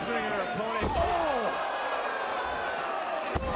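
Heavy thuds on a wrestling ring's canvas, one about half a second in and another near the end, over crowd noise and shouting voices.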